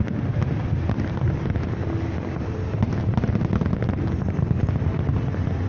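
Big aerial fireworks display going off continuously, a dense run of booming shell bursts and crackling, with no break.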